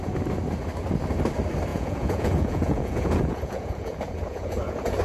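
Steady low rumble with frequent light clicks and rattles: the running noise of a moving vehicle.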